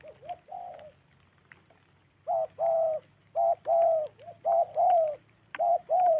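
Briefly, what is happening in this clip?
Spotted doves cooing repeatedly.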